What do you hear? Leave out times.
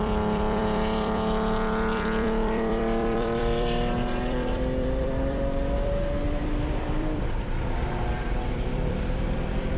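Car engine running under load at highway speed, its pitch climbing slowly.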